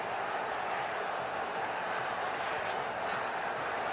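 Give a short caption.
Large football stadium crowd: a steady, continuous din of many voices.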